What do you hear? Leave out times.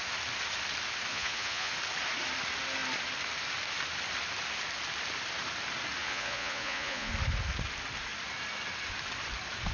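Steady hiss of rain falling.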